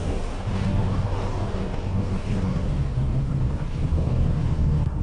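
Boat's outboard motor running at a steady idle, a low hum, with wind buffeting the microphone.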